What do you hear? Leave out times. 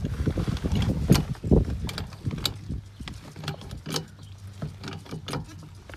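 Rapid, irregular clicking and rattling from a jack being worked to lift a mobile home at a pier.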